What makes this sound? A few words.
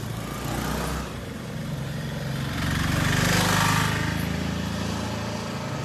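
vehicle engine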